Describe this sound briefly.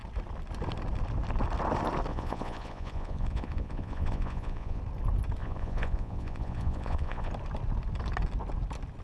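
Mountain bike clattering and rattling as it descends a rocky trail, its tyres knocking over loose stones in quick, uneven succession.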